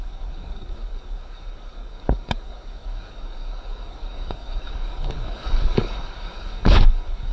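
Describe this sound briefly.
River rapids rushing around a whitewater kayak as it is paddled, with sharp splashes of paddle strokes and water hitting the camera.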